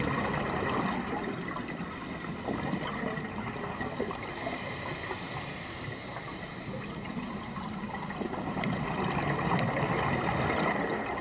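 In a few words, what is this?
scuba bubbles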